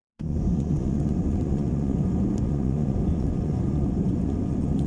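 Cabin noise inside a Nepal Airlines Airbus A320 on the ground: a steady low drone of the jet engines and the rumble of the airframe rolling on the runway. It cuts in a moment after the start.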